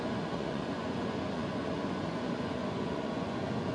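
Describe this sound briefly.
Cooling fans of a Dell PowerEdge rack server running in a steady whir while the server goes through its power-on self-test.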